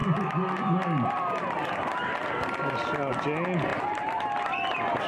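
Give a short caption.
Stadium crowd cheering, yelling and clapping as a 4x400 m relay race finishes, with one man's voice close by shouting in several bursts.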